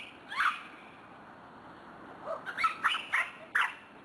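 Puppies yipping and barking in short high calls: two near the start, then a quick run of about five more a little past halfway.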